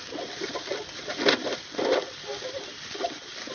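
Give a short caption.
Sparklers burning, a steady fizzing crackle with irregular sharp pops.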